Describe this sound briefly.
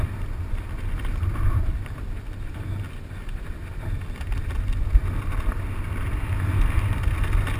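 Mountain bike descending a dirt and gravel singletrack at speed: tyres rolling over soil and stones and the bike rattling, with sharp knocks over bumps.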